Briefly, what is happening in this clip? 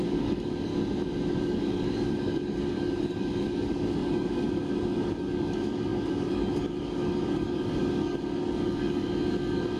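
An airliner's jet engines spooling up for takeoff, heard from inside the cabin.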